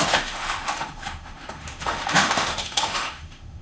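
Handling noise of a seat collar being slid onto a dropper seat post and fitted to the bike's seat tube: two spells of scraping and rustling, one right at the start and one about two and a half seconds in.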